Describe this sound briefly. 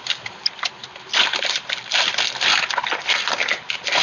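Foil trading-card pack wrapper crinkling and tearing as it is pulled open by hand.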